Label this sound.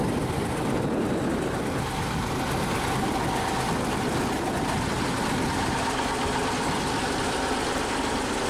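tractor engine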